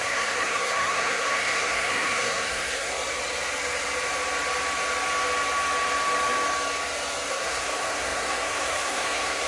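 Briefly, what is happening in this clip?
Conair handheld hair dryer running steadily on its cool setting, a steady rush of air with a faint whine.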